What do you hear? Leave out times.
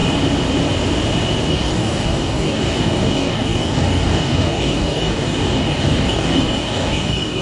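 Twin Pratt & Whitney JT8D turbofans of an MD-82 airliner running as it taxis.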